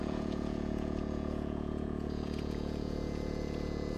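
A machine running at a steady pitch: an even drone made of many stacked tones, with no change in speed or level.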